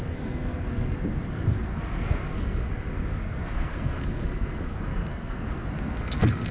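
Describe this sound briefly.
Fishing kayak on open water.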